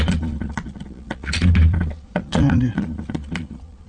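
Pliers clicking and scraping against a small aluminium retaining ring on a starter-solenoid copper contact as it is pried off: irregular sharp metallic clicks, over a steady low hum.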